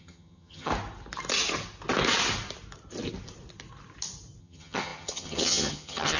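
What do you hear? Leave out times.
A large mass of glossy slime being kneaded and squeezed by hand, giving wet squelches and sticky crackles. They come in irregular clusters with short pauses between them.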